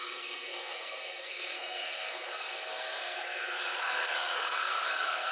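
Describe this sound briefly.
Carbide chisel cutting a spinning silver birch bowl on a wood lathe.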